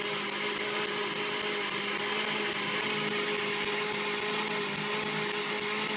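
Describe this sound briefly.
Kenwood countertop blender running steadily at full speed, its motor giving a constant hum over the churning of a liquid milk-and-yogurt smoothie.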